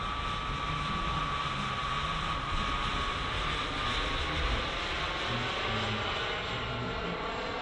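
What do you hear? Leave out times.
Four JetsMunt 166 model jet turbines on a large RC Airbus A380 running in flight with a steady high whine as the model passes overhead.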